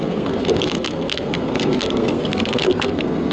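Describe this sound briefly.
Steady rumble and dense rattling clicks of wheels rolling over paving stones, the ride jolting the camera mount.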